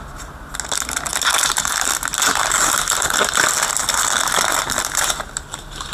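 Foil wrapper of a trading-card pack crinkling and tearing as it is opened by hand, from about half a second in until nearly the end, with a single light tap just before.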